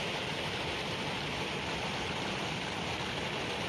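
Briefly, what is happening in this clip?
Silence.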